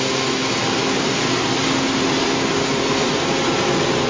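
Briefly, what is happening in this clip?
Hammer mill running steadily while crushing palm kernel shells: a constant loud machine hum with several steady tones under a continuous hiss of grinding.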